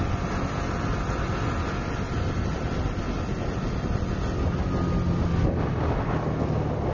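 Motorcycle in motion on a road: its engine running steadily under wind rushing over the microphone.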